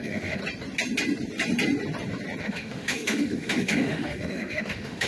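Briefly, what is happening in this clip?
Passenger coaches rolling past at close range.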